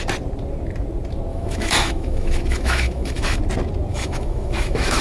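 Small clicks, smacks and scrapes of a litter of kittens eating from plates, over a low steady hum. The sharpest click comes about one and a half seconds in.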